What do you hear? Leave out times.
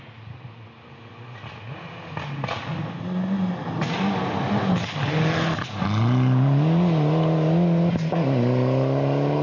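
Rally car engine at racing speed on a gravel stage, revving up and dropping back through gear changes and growing louder as it approaches.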